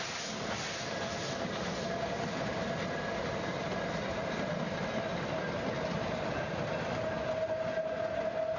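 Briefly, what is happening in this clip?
Steam locomotive working up the grade close by, with steady hissing steam and rapid exhaust beats that crowd together as it passes.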